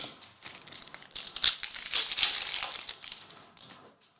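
Upper Deck Goodwin Champions trading cards rustling and crinkling as a stack is handled and cards are slid against one another. The rustle builds to its loudest about two seconds in, then fades.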